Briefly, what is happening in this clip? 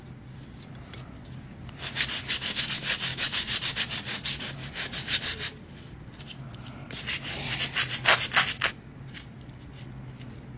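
A nail file rasping back and forth over a hammered aluminium foil ball in quick, even strokes, in four spells with short pauses between. The ball is being filed smooth and shiny.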